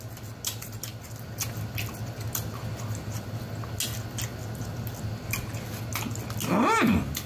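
A man chewing cheesy fries close to the microphone: wet mouth smacks and clicks at irregular intervals over a steady low hum. Near the end comes a short hummed "mmm" that rises and falls in pitch, the loudest sound in the stretch.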